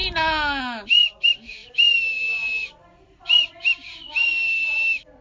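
Small plastic keychain whistles blown through the nostrils, giving a shrill single-pitched toot-toot-tooooot, two short blasts and a long one, played twice.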